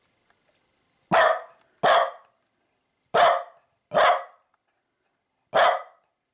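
A small black-and-tan dog barking five times: two barks, two more, then a last one.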